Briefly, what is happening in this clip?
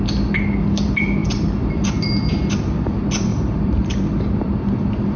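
Newborn baby taking drops from a dropper: soft mouth clicks and smacks.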